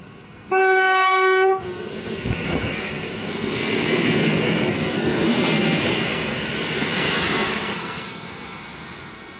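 Electric multiple unit sounds one horn blast, a single steady tone held for about a second. It then runs past at speed, its wheel-on-rail noise swelling as it goes by and fading away.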